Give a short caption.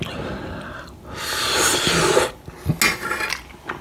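A person eating instant noodles with a fork from a metal saucepan.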